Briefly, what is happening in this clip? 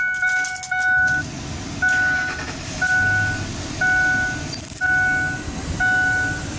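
Keys jangling at the ignition of a 2006 Ford F-150.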